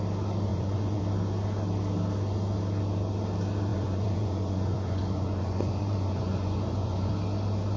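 Steady low mechanical hum with a faint click about five and a half seconds in.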